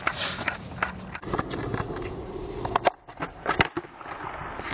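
Skateboard wheels rolling on pavement, then two sharp knocks of the board about three seconds and nearly four seconds in before the rolling resumes.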